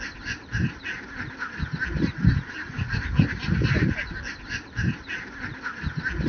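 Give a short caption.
A large flock of domestic ducks quacking, many calls overlapping into a continuous din with no break.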